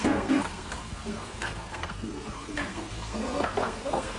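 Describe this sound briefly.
Dakgalbi (spicy chicken with cabbage, rice cakes and noodles) sizzling on a large hot round pan. A spatula stirs and turns it, scraping against the pan in a few short strokes.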